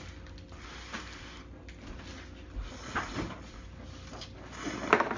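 Fork and bowl handling: light knocks and scraping of a fork in a bowl of noodles, with one sharper, louder sound about five seconds in.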